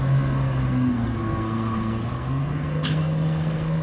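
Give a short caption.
Steady drone of a motorized watercraft's engine out on the water, slowly fading.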